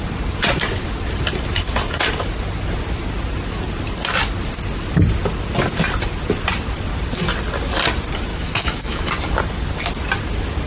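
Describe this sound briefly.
A cat batting at a dangling wand toy.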